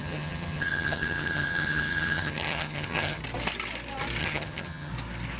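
Ice cubes scooped into plastic cups, clattering and crackling, over a steady low machine hum. Before the clatter, a steady high tone sounds for about a second and a half.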